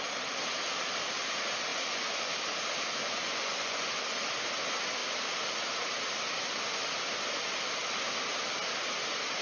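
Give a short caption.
Sankai Falls, a stepped mountain waterfall, pouring down a rock face: a steady, even rushing of falling water, heavier in the hiss than in the rumble.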